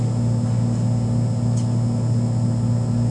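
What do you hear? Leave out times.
Steady electrical mains hum.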